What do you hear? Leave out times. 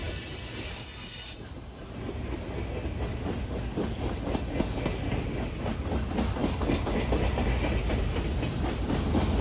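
Freight train's open-top hopper cars rolling past close by: a steady rumble and clatter of wheels on the rails.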